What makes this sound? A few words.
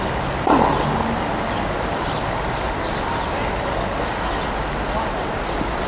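tennis racket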